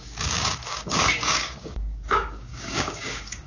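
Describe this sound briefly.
Food-preparation sounds: a long series of sharp knocks in irregular runs, as of a knife chopping on a cutting board, with dishes clattering.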